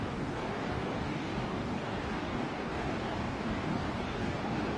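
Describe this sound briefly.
Steady rush of river water running over shallow rapids, an even noise that does not change.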